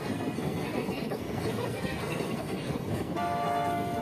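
Steady rumble and rush of a diesel-electric multiple unit (DEMU) train running, heard from onboard with wind noise on the microphone. About three seconds in, the train's horn starts sounding one steady tone that holds on.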